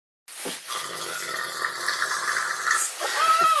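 Sleeping bags rustling as people shift in them, starting abruptly about half a second in, with a short high-pitched vocal squeal that rises and falls near the end.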